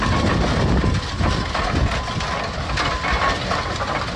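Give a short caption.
Case steam traction engine under way: steam exhaust chuffing, with the clank and rattle of its gearing and iron wheels rolling on pavement.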